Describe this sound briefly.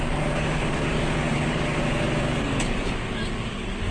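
Logging truck's engine running, heard from inside the cab on a rough dirt road.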